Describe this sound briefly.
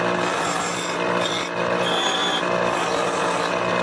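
Oxy-fuel cutting torch hissing as it cuts a hinge piece from steel plate.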